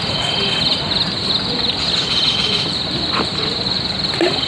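Crickets chirring: a fast, evenly pulsed high trill with a thinner steady tone beneath it, and a short sharp click about four and a half seconds in.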